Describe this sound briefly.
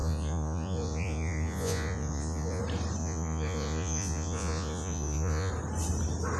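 Birds chirping and calling over a steady, high cricket trill.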